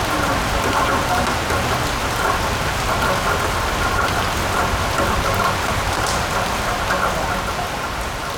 Berlin Bürknerstr., backyard window - strong straight rain
a strange straight and relatively strong rain is falling
(Sony PCM D50)